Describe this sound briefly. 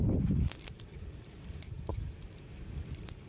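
Stone pestle knocking in a small stone mortar, pounding garlic cloves.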